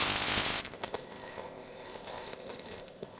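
A loud rustling burst lasting about a second as a hand sweeps a paint marker past, then only faint scattered taps and clicks of marker handling.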